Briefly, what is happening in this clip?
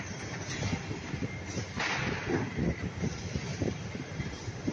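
Large automatic corrugated-box folder gluer running: a steady, dense mechanical clatter of rollers and belts as folded blanks feed through, with a few louder knocks.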